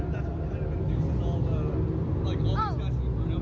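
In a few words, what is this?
car engine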